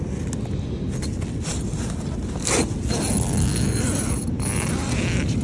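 Zipper on a nylon tent door being pulled open, with the tent fabric rustling; the sharpest zip comes about two and a half seconds in.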